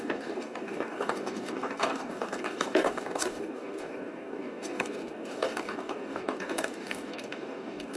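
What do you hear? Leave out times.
Irregular light metallic clicks and knocks.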